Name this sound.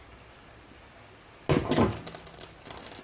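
pot lid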